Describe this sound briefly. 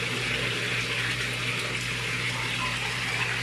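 Steady rush of running water in a fish pond, with a steady low hum under it.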